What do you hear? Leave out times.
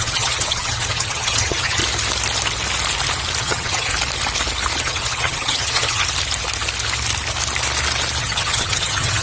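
A dense mass of hybrid magur catfish thrashing and gulping feed pellets at the water surface: continuous splashing and crackling of churned water.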